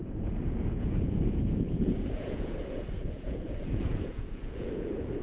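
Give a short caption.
Loud, low rumbling wind noise from the airflow of a tandem paraglider flight buffeting the camera's microphone.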